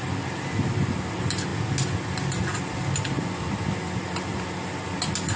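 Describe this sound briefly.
A metal spoon clinking and scraping against a marble mortar and a glass jar as crushed dry fruits are spooned out: scattered light clicks at uneven intervals over a low steady hum.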